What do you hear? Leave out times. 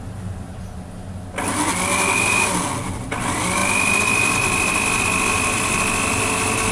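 Electric countertop blender motor grinding a soft banana and aloe vera mixture.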